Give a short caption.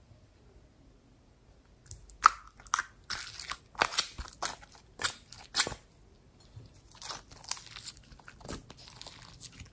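Glossy slime being poked, kneaded and mixed by hand in a plastic bowl: irregular wet clicks, crackles and squelches.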